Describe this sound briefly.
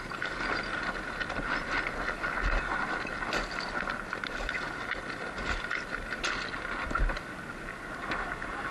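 Sur-Ron X Light Bee electric dirt bike's motor whining steadily, with rattles and knocks from the bike going over rough rocky ground.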